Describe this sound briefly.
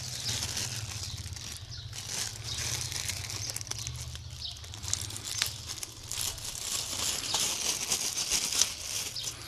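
Hands handling a plastic backpack sprayer: irregular clicks, knocks and rustling as its parts are moved about, with birds chirping in the background.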